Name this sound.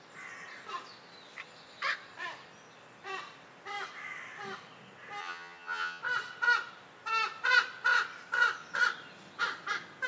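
raven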